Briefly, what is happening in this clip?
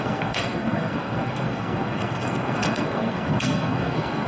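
Small knife blade scraping along a wet slate pencil, a steady scraping with several sharp clicks.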